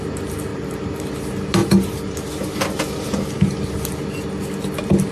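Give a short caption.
Light clicks and taps of small tools and phone parts being handled during a smartphone repair.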